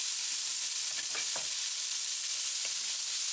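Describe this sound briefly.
Chopped onion, red bell pepper, jalapeño and garlic sizzling in hot oil in a nonstick pan.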